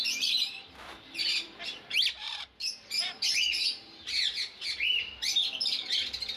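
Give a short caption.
Many caged parrots chirping and squawking, with short calls overlapping almost without pause.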